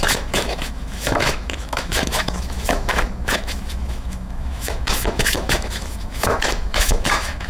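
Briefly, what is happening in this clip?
A deck of tarot cards shuffled by hand over and over, quick runs of card flicks and taps that come and go, over a faint steady low hum.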